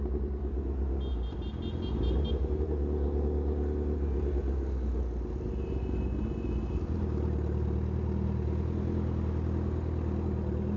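Honda CBR1000RR superbike's inline-four engine running at low revs as the bike rolls slowly through city traffic. A rapid run of beeps sounds about a second in, and a short horn about five and a half seconds in.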